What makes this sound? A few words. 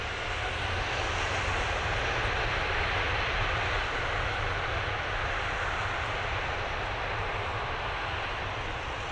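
jet engine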